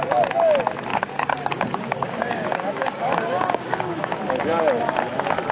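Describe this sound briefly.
Scattered hand clapping from a small group of people, irregular and continuous, with men's voices calling out over it.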